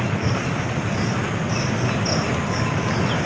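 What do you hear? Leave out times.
Insects chirping in quick, regular pulses, high-pitched, over a steady rushing hiss of fast-flowing floodwater.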